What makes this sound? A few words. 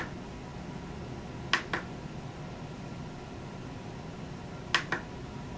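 button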